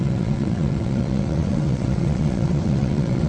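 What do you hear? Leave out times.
Steady low-pitched engine and airflow noise inside the cabin of a Boeing 777 beside its wing engine during the descent approach, with faint steady hum tones and no change in thrust.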